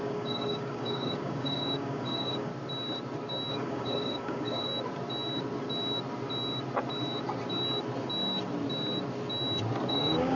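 Car's warning chime beeping on and on, one short high beep a little under two times a second, with a single click about seven seconds in.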